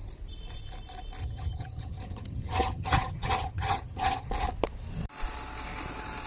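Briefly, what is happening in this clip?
Cordless drill turning a homemade PVC chain-drive tractor gearbox.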